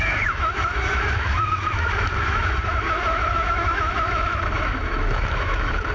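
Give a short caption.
Red Cat RC buggy driven at speed across sand. Heard from the GoPro on the car itself, the motor runs hard with a wavering pitch over heavy wind rumble.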